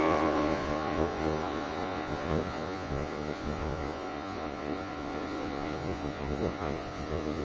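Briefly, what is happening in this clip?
Steady road and traffic noise from riding a bicycle along a bridge roadway, with uneven rumble and a faint steady hum.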